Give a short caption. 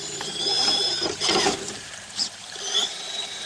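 High-pitched electric whine of an RC rock crawler's brushless motor and ESC as it creeps over rock. The steady tones bend in pitch now and then with the throttle.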